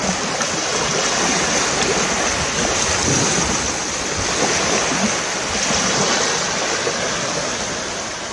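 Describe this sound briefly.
Small waves breaking and washing up a sandy beach.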